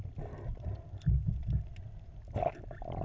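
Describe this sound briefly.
Underwater sound picked up through an action camera's housing: an uneven low rumble of moving water, with scattered knocks and clicks and a faint steady hum.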